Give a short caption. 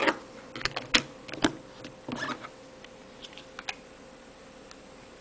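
Irregular plastic clicks and taps as a mobile phone's battery and back cover are handled, fitted and pressed into place.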